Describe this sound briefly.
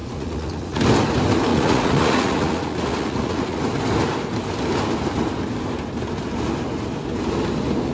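Top-loading washing machine spinning its drum at speed, running with continuous rattling and knocking.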